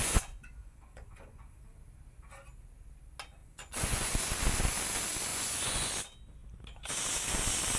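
Pressure cooker venting its steam: the whistle weight is lifted with a flat steel utensil and steam hisses out in three loud bursts. The first ends under half a second in, the second starts about three and a half seconds in and lasts about two seconds, and the third runs from about six and a half seconds in. Small metal clicks come from the weight in the pauses between. This is the pressure being let out by hand after the pork has boiled under pressure.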